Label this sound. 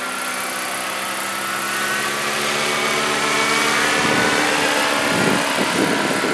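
paramotor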